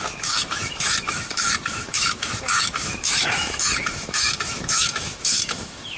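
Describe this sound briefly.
Ratcheting wrench swung quickly back and forth to run a muffler bolt in by hand.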